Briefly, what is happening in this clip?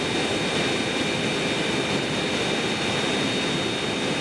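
Steady cabin noise inside a Boeing 777-300ER descending to land: an even rush of airflow over the fuselage mixed with the drone of its GE90-115B jet engines, with a few faint steady high tones above it.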